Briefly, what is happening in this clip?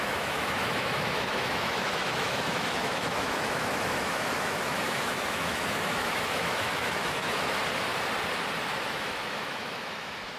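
Ocean surf: small waves breaking and washing up a beach in a steady rush.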